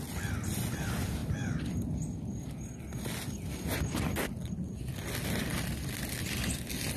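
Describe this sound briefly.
Large bottle gourd (upo) leaves and vines rustling and brushing close to the microphone as a hand pushes through the plant.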